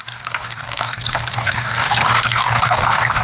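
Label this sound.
stream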